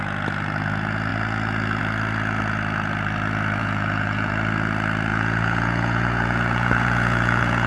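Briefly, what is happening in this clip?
Tractor engine sound running steadily at a low idle-like pitch, which shifts in small steps a few times.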